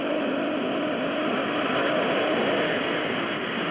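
Shortwave AM radio static: a steady hiss through the receiver's narrow audio band, with a faint steady whistle underneath, in a gap between the announcer's words.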